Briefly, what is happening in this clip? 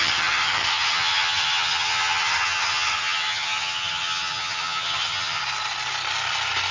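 Several battery-powered plastic toy trains running at once on plastic track, their small motors and gearboxes whirring with a steady clicking rattle and a thin motor whine.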